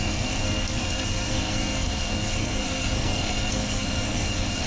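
Steady electrical hum and hiss, with a few very faint short clicks.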